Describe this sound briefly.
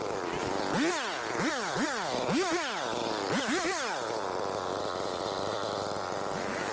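Gas two-stroke chainsaw idling and revved up in short bursts as it cuts through vines and brush stems.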